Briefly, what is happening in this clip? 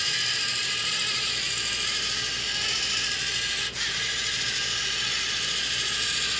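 Lego Mindstorms EV3 Snatcher robot's motors and plastic gear train whirring steadily as the tracked robot turns in a circle searching for the infrared beacon.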